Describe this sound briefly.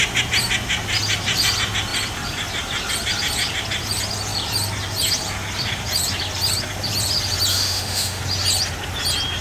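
Small birds chirping.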